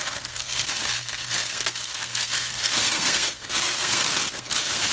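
Tissue paper crinkling and rustling as hands pull it out of a cardboard box and unwrap it, rising and falling irregularly throughout.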